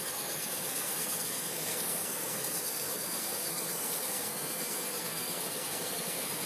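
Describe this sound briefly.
Fully automatic aluminium foil and kraft paper lamination machine running: a steady, even mechanical drone from its motor, belt drive and turning rollers.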